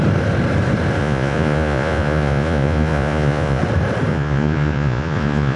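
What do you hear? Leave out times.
Wind rushing over the microphone and road noise from a vehicle driving steadily along a paved road, with a faint engine hum underneath.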